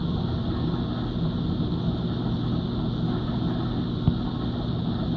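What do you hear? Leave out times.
Marine aquarium pump equipment running with a steady low hum over a faint rush of circulating water.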